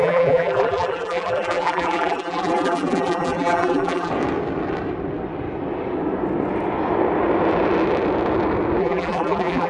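Jet noise from a McDonnell Douglas F-15 Eagle's twin Pratt & Whitney F100 turbofans as the fighter flies display manoeuvres: a loud, steady rushing that eases briefly about halfway through and then swells again.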